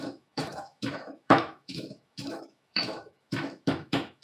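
Dry eggshells being crushed with a pestle in a mortar: a series of short crunches, about two or three a second, the loudest about one and a half seconds in.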